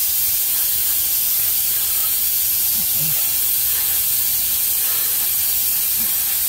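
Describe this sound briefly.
Airbrush spraying Testors enamel paint onto a model car body: a steady, even hiss of air and paint mist.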